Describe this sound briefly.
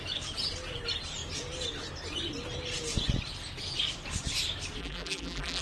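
Fancy pigeons cooing over and over, low rising-and-falling coos, against the dense high chirping of many small aviary birds.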